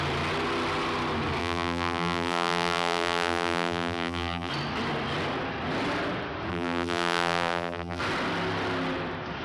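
Monster truck engines revving hard, the pitch climbing and falling with the throttle, loud enough to hit the top of the recording. The sound cuts off suddenly near the end.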